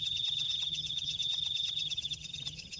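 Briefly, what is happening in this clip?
Green katydid (walang kecek) singing.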